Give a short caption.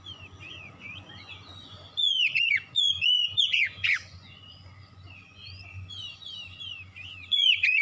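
Oriental magpie-robin (kacer) singing: rapid, varied whistled phrases mixed with sharp chirps.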